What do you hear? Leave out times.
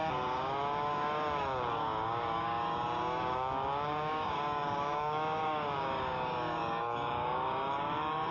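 Large two-stroke chainsaw, an assembled copy of the Stihl 070, running under load as it rips a log lengthwise. The engine pitch sags and recovers a few times as the chain bites into the wood.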